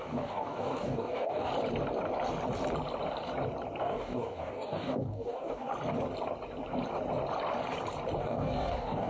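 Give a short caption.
Water splashing and rushing along the hull of a Stealth 457 fishing ski being paddled through open-sea chop, in an irregular steady wash.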